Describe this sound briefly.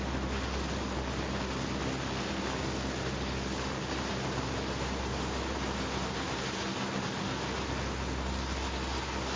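A C-130 Hercules's four Allison T56 turboprop engines running on the ground: a loud, steady turbine whine with a high whistle.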